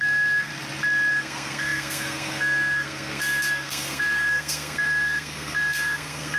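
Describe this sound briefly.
Asphalt distributor truck backing up.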